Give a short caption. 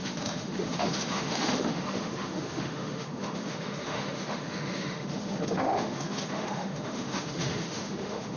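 Labrador retrievers playing.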